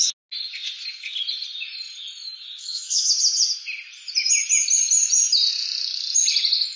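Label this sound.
birds and frogs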